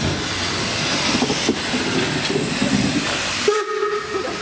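Steam locomotive passing close by, a loud, even rumble and hiss with faint knocks. About four seconds in the sound cuts off abruptly to a steam whistle holding one steady note for about a second.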